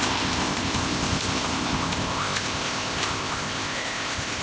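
Steady rain falling on wet ground: an even hiss with faint scattered drop ticks.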